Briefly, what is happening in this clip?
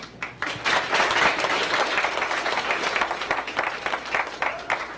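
A grand piano chord fades out.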